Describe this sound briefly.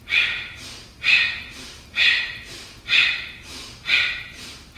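Kapalabhati breathing.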